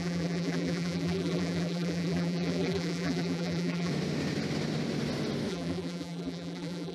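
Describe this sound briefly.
Mercedes-Benz OF-1724 Bluetec 5 bus's diesel engine running on the move, heard from inside the bus.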